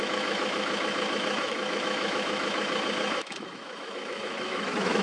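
Vehicle engine idling steadily. About three and a half seconds in it drops sharply, then builds back up.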